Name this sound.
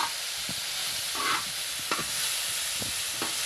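frying pan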